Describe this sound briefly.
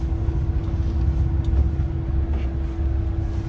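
Mahindra Thar driving, heard from inside the cabin: a steady low engine and road rumble with a constant hum.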